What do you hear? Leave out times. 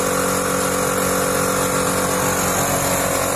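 Ozonia CFV-1 ozone generator running with a steady machine hum made of several constant tones.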